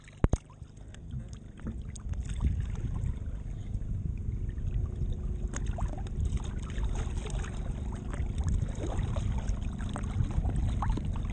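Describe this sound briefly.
Seawater sloshing and gurgling against an action camera held right at the waterline beside a sailboat hull: a dense, low, churning rumble with a hiss on top.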